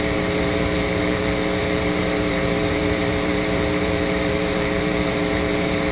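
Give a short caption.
Steady hum made of several fixed tones over a hiss.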